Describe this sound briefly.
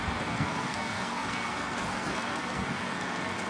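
Istobal gantry bus wash at work: a steady wash of water spray and a rotating brush scrubbing against the bus, over a steady machine hum and a faint high whine.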